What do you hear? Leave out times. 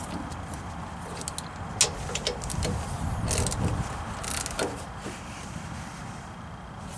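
Irregular metallic clicks and clinks of a ratchet and socket tightening the mounting bolts of a hydraulic control valve, some coming in short runs of clicks.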